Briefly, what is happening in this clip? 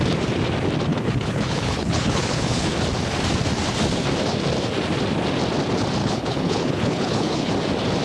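Strong storm wind buffeting the microphone over heavy surf breaking on the beach and rocks. It is a steady, loud rush with a low rumble throughout.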